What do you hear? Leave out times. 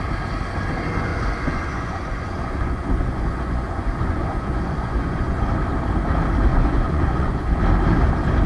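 Motorcycle riding at highway speed, heard from the rider's own bike: the engine runs steadily under a heavy low rumble of wind and road noise, with a few brief knocks.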